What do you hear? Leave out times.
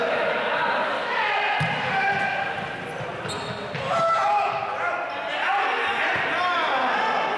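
Many young people's voices calling and shouting over one another, echoing in a large sports hall, with balls bouncing and thudding on the floor several times.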